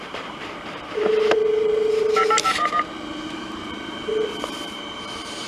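Electric suburban train's horn: one long steady blast, then a short toot about three seconds later, as the train approaches the platform.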